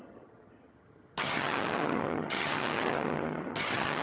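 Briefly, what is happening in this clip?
AR-15-style rifle firing single shots, each ringing out in a long echo off the concrete bay.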